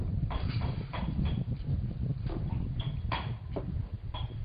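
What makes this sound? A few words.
knocking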